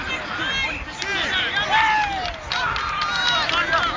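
Indistinct overlapping voices of spectators talking and calling out, with one louder call falling in pitch about two seconds in, over a steady low rumble.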